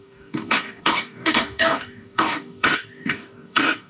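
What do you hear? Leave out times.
A metal spoon clinking and scraping against a steel pot as it turns pieces of cinnamon bark dry-roasting in it.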